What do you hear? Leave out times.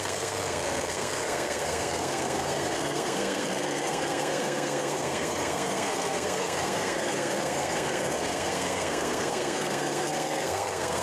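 1958 Little Wonder hedge trimmer with its O&R 1 hp two-stroke engine, running steadily under cutting load.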